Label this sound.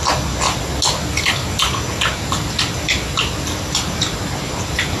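chewing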